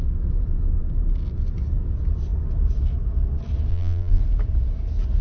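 Low, steady rumble of a car driving slowly, heard from inside the cabin, with a few faint clicks.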